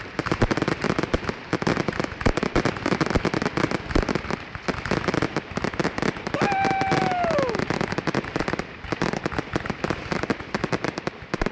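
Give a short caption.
Fireworks grand finale: rapid, nearly continuous bangs and crackles of shells bursting close overhead.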